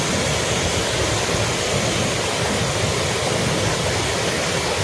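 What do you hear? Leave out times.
Fast-flowing, muddy river water rushing over rock rapids and small waterfalls.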